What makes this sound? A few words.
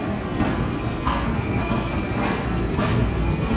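light-rail train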